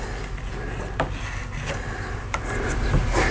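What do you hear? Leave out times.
Scattered clicks, knocks and rubbing as an Irwin one-handed bar clamp is fitted against a wooden drawer and its trigger squeezed to draw the glued front tight.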